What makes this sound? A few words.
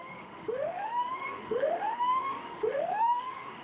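siren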